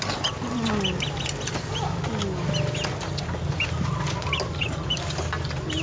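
Chickens clucking, short calls repeating, with light clicks of chopsticks and spoons against bowls.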